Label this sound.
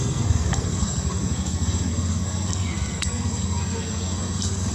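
traffic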